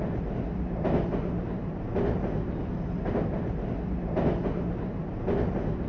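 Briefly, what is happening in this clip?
JR West 225 series electric train running over a bridge, its wheels clattering across the rail joints.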